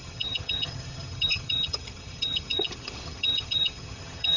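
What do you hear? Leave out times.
Drone remote-controller warning beeps.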